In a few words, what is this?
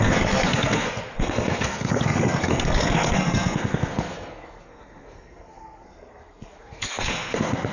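gunfire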